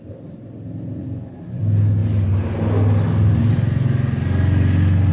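A low, steady engine rumble that swells up about one and a half seconds in and keeps going.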